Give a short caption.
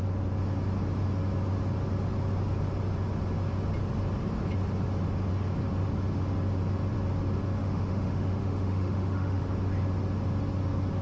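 Cessna 208B Caravan's PT6A turboprop engine and propeller running steadily in flight: an unchanging drone with a strong low hum.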